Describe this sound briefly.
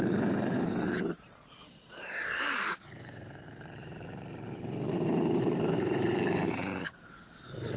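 Ocelot growling: long, rough, low growls broken by two short pauses.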